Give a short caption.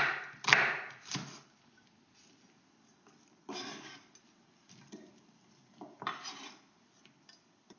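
Kitchen knife chopping red onion and garlic on an olive-wood cutting board.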